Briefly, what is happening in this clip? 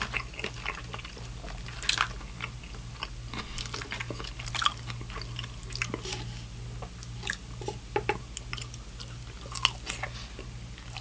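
Close-miked chewing of a crispy fried chicken slider and fries.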